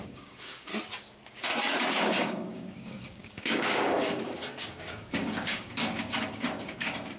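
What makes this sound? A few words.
metal hardware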